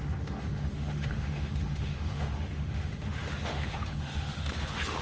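Water sloshing and reeds swishing as a person wades through marsh water and pushes through stands of reeds, over a steady low rumble.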